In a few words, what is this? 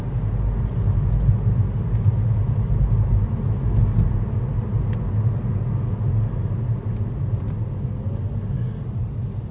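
car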